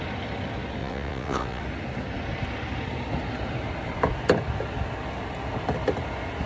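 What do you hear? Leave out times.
Steady whirring hum of cooling fans while a Tesla supercharges in hot weather, with a few short clicks and taps.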